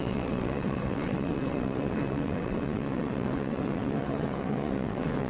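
New York City subway car running through a tunnel, heard from inside the car as a steady rumble of wheels on rails. Faint high squeals from the wheels come in about four seconds in.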